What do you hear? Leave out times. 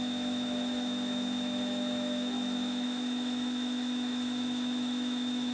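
LMW JV Kraft five-axis vertical machining centre running, a steady low hum with a high whine above it.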